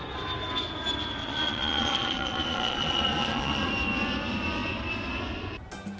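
Jet airliner engines running: a steady rush with several whining tones that slowly fall in pitch, dying away near the end.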